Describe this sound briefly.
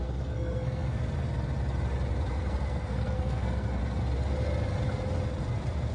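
Twin Yamaha 250 hp outboard motors running, a steady low rumble with a faint steady hum above it. The engines are angled apart and thrusting against each other under joystick control to push the boat sideways.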